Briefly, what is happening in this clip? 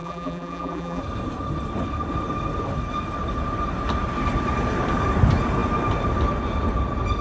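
A small diesel-hauled narrow-gauge train of the Oigawa Railway rolls in on a curve with a steady high-pitched squeal over a low running rumble. The sound grows louder as the locomotive and cars pass close by.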